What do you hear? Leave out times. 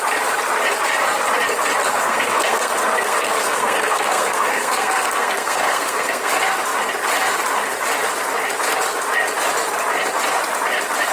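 Large home-built wooden power-wheel rig spinning at speed, its roller chain and sprockets running in a steady, fast rattling clatter with a few sharper clicks.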